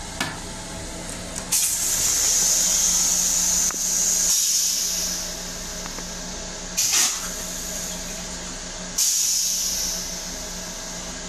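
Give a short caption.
LIRR M7 railcar toilet flushing.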